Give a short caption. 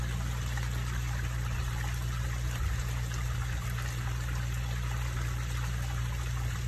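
Small stone waterfall splashing and trickling steadily into a koi pond, with a steady low hum underneath.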